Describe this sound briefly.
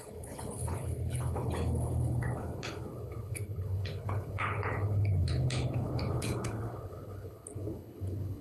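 Wooden spatula scraping tomato sauce out of a glass jar into a frying pan and stirring it through the chicken and vegetables, with scattered sharp knocks of the spatula against the jar and pan.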